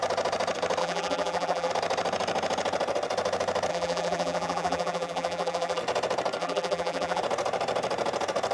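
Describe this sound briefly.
Brother SE600 embroidery machine stitching a fill: a steady, rapid needle chatter that runs without pause.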